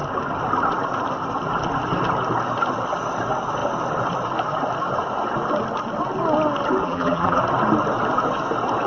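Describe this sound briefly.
Underwater ambience: a steady, dense crackling hiss of water noise, with the bubbling of scuba divers' exhaled air.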